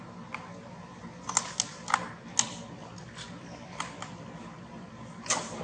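A scattered run of small sharp clicks and ticks, about ten in all, bunched in the middle, with a short scuff near the end over a faint steady background.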